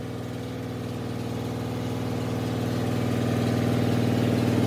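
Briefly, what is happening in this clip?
Steady hum of workshop machinery running, with occasional sharp metal clinks and knocks as steel parts are fitted onto a drive shaft tube.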